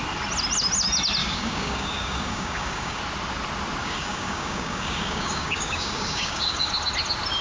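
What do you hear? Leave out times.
Yellow warbler singing.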